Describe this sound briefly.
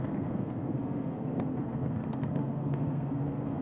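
Open safari vehicle driving on a dirt track: steady engine hum and tyre and body rattle over the rough road.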